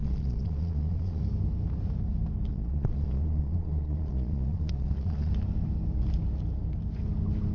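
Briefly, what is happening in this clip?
Fishing boat's engine running steadily with a low drone, over wind and water noise.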